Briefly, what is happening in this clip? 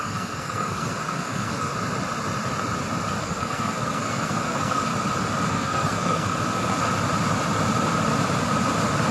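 Irrigation water rushing through a sluice gate into a stone-lined canal.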